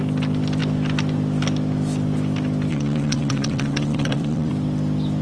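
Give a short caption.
Irregular light metallic clicks and taps as a heavy socket tool is fitted and worked onto a truck wheel's lug nuts, over a steady low machine hum.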